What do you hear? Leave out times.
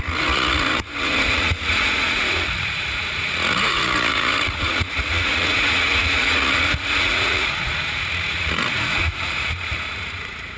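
KTM 450SX single-cylinder four-stroke motocross engine revving hard and changing pitch over rough dirt, heard from a helmet camera.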